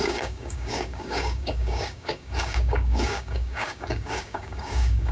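Chewing a mouthful of raw apple: a quiet, steady run of small crunches and clicks, with a sharper click near the end.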